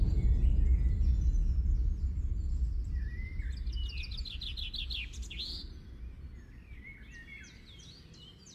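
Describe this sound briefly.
Songbirds singing.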